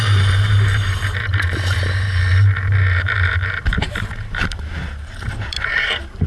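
Steady low mechanical hum heard underwater, fading out about four seconds in, followed by scattered sharp clicks and knocks.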